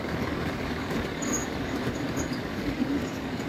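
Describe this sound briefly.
OO gauge model freight train running past on the layout: a steady whirring hum from the locomotive's motor and running gear, with scattered faint clicks of wheels over the track.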